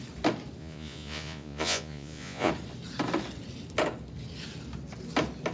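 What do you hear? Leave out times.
White athletic tape being pulled off the roll, torn into strips and laid around an ankle.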